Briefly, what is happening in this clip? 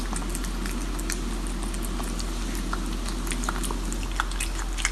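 A cat eating raw minced meat from a glass bowl: soft chewing and licking with scattered small clicks, over a steady low hum.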